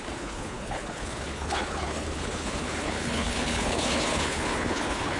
Schwanthalerstraße, München, Deutschland - Straßenecke Hauptbahnhofviertel München 2022
Bayern, Deutschland, 1 September 2022